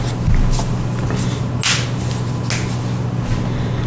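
A steady low hum of room tone with a few short, sharp clicks. The sharpest click comes about two seconds in and a smaller one follows shortly after.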